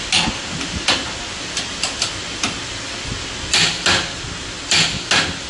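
Sharp clicks from a 1/2-inch drive click-type torque wrench pulled clockwise, the click marking that it has reached its set torque. A couple of faint clicks come first, then two pairs of loud clicks, each pair about a third of a second apart.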